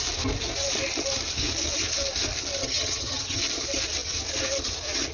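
Plastic-gloved hand squeezing and tossing wet blanched spinach in a metal bowl: a dense, irregular crinkling and squishing as the glove rubs the leaves and the bowl.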